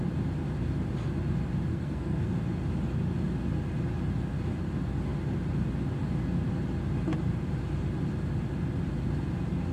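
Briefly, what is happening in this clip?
Steady low mechanical rumble with a faint constant hum, unchanging throughout, typical of a ship's running machinery heard on board.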